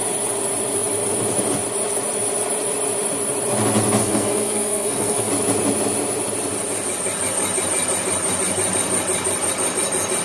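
Metal-turning lathe running, its large four-jaw chuck spinning a hydraulic jack cylinder part: a steady mechanical hum with a thin high whine, swelling briefly about three and a half seconds in.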